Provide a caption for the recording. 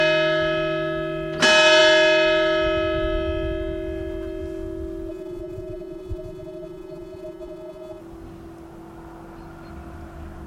Soundscapes > Urban
Subject : Recording the bells in Quemigny 21220 from right next the down hall. Date YMD : 2025 September 09 at 14h Location : Quemigny 21220 Bourgogne-Franche-Comte Côte-d'Or France Hardware : Sennheiser MKE600 with foam windcover and a Tascam FR-AV2 Weather : Processing : Trimmed and normalised in Audacity. Notes : The bells ring on the hour, and half hour.